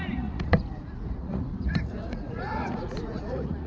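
Lacrosse players shouting and calling across the field, their voices scattered and fairly distant, with a sharp crack just under a second in and another near the end.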